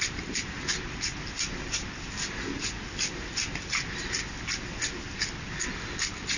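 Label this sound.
hand shaping mince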